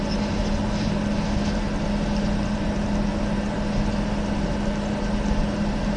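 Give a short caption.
A steady, unchanging hum with a constant low drone under a faint hiss.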